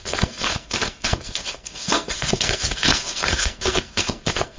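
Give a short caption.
A deck of tarot cards being shuffled by hand, a quick irregular run of papery flicks and clicks.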